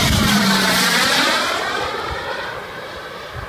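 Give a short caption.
Radio-controlled Ultraflash jet model making a fast, low flyby.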